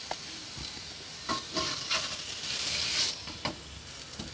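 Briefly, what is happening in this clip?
Aloo paratha frying in ghee on a nonstick tawa, sizzling quietly, with a spatula scraping and tapping on the pan as the paratha is turned and pressed.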